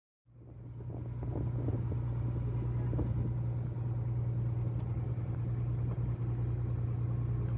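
Fishing boat's engine running steadily with a low drone, coming in about half a second in.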